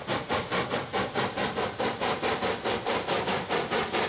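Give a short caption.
Narrow-gauge steam locomotive working hard upgrade, its exhaust chuffing in a steady rapid beat.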